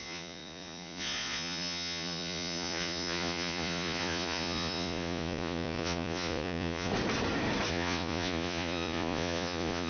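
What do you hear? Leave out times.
Freight trains passing at close range: continuous rolling noise of wagons on the track, with high-pitched wheel squeal coming and going.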